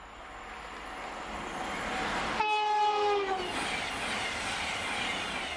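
Avanti West Coast passenger train passing at speed. Its rush builds, then about two and a half seconds in it sounds its horn, one note for about a second that drops in pitch as the train goes by, and the noise of the train fades away.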